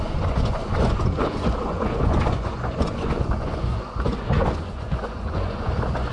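Mountain bike rattling and knocking over a rough trail: irregular clatter of the bike frame and parts, over a steady low rumble of wind and tyre noise.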